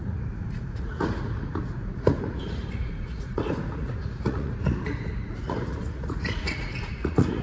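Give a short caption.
Tennis ball being struck by rackets and bouncing on the court.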